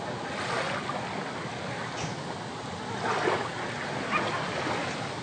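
Steady hiss of wind and gentle sea surf, with a couple of faint short sounds about three and four seconds in.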